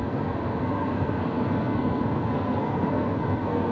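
Steady rush of air inside a sailplane's cockpit in gliding flight. Near the end a variometer starts a steady tone.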